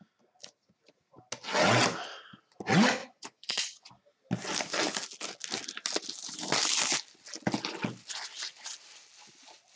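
Sealed cardboard box being opened by hand, its seals and packaging torn and rubbed in short ripping bursts, busiest from about four to eight seconds in.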